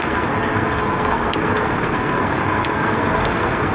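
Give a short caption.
Steady engine and tyre noise inside the cabin of a car driving along a road, with a few faint clicks.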